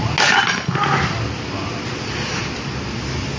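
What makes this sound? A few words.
baseball bat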